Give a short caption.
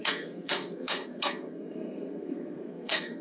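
Hand hammer striking a hand-held chisel to texture the beard of a forged steel bison head: short, ringing metallic strikes in quick groups of two to four, about eighteen in all, with pauses between groups.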